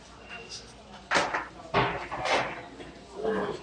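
Several sharp knocks and clatter of items being handled on a metal wire shelf of glassware and dishes, starting about a second in, with a short murmur of a voice near the end.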